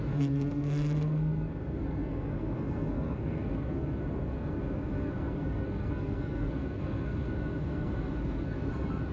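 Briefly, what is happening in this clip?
Steady cabin noise of a Boeing 757 in climb: the engines' drone and the rush of air.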